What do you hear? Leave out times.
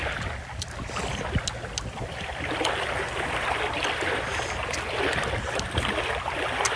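Someone chewing and smacking on lobster meat, with small clicks and cracks from handling the shell, over a steady low rumble of outdoor ambience.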